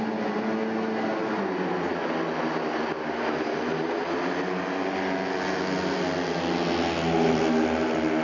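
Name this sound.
speedway motorcycle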